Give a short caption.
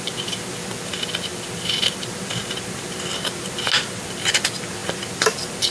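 Small metal spatula scraping and chipping pressed powder blush and eyeshadow out of a makeup compact: irregular scratching with sharp little clicks and taps, coming in spells with quieter stretches between.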